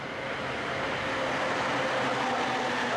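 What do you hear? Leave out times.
JR Yamanote Line E231-500 series electric train running past.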